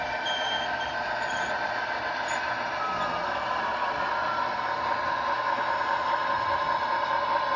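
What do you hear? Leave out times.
Model train running along layout track behind two model Amtrak P42 diesel locomotives: a steady mechanical hum with whining tones from the motors and wheels, slowly growing louder as the locomotives draw nearer.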